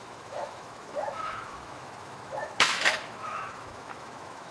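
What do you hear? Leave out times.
A dog barking in short, scattered barks.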